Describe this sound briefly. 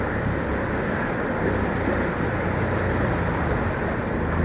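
Auto-rickshaw driving through flood water.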